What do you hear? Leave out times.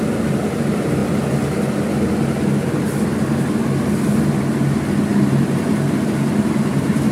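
Steady low mechanical hum that holds the same pitch and level throughout.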